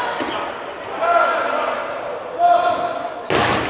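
Voices calling out indistinctly across a gymnasium, then one loud smack of a dodgeball striking, about three and a half seconds in, echoing briefly in the hall.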